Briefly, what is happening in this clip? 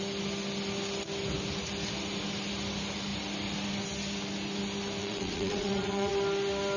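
Steady drone of factory machinery running, a hum made of several held tones.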